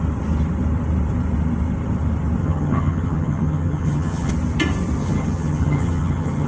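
Steady low drone of a kitchen range-hood fan over faint sizzling of food frying in a stainless pan, with a couple of sharp utensil knocks about halfway through.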